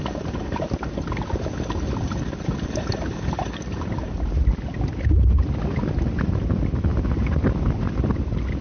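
Wood fire crackling faintly in a small folding camping stove, with many small irregular snaps and pops. A low rumble about five seconds in.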